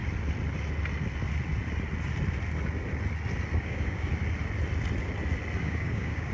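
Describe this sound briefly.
McConnell-Marc 1000 four-wheel-drive tractor's diesel engine running steadily under heavy load while pulling a disc ripper through corn stalks.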